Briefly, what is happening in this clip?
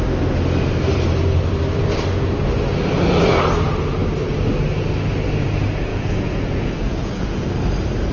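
Busy road traffic heard from a moving electric scooter, a steady low rumble with wind on the microphone. Vehicle horns toot several times.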